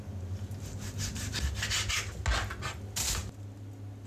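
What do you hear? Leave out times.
Kitchen knife chopping eggplant on a wooden cutting board in quick runs of strokes in the last part, over a low steady hum.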